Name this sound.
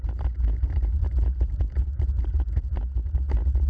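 racing wheelchair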